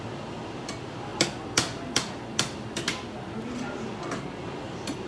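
Metal spoon knocking against the side of a stainless steel pot while ground beef is stirred, a run of about six sharp clinks starting about one and a half seconds in, with a few fainter taps later, over a steady low hiss.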